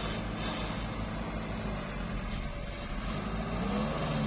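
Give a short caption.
Tumosan 8195 tractor's diesel engine working hard with its wheels dug into loose soil.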